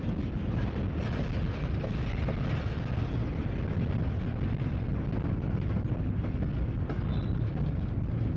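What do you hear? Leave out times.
Freight train of container cars rolling past close by: a steady rumble and rattle of wheels on rail with many small clicks.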